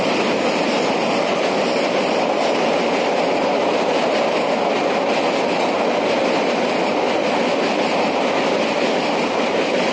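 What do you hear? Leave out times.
Passenger train crossing a long steel girder railway bridge.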